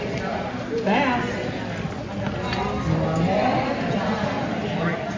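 Footsteps of a handler and a heeling dog moving across a rubber-matted floor, over faint, indistinct voices in a large hall.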